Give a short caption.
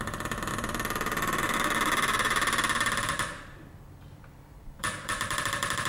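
Heavy metal door creaking slowly on its hinges.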